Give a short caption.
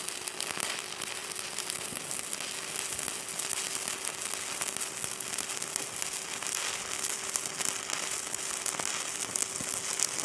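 Stick-welding arc crackling and sizzling steadily as a rod electrode burns along a fillet weld joining a steel wear plate to a tow truck boom, with a faint steady hum beneath.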